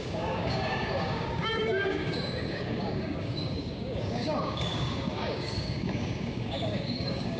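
Players and spectators calling out and chatting, echoing in a large indoor sports hall, with repeated thuds and short high chirps scattered through.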